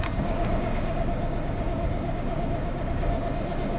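Caterpillar mechanical diesel engine cranking over on its starter motor without firing. The sound is a steady drone with a constant whine running through it.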